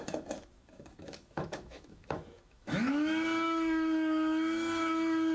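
Clicks and knocks as the clear lid is fitted onto a small electric blade coffee grinder. About three seconds in, the grinder's motor spins up and runs with a steady whine for about three seconds, blending loose fur into fly-tying dubbing, then stops.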